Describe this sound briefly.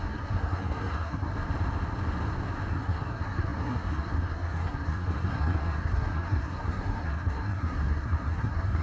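Motorcycle cruising at steady highway speed, heard from a camera on the bike: a constant low engine drone mixed with wind and road noise.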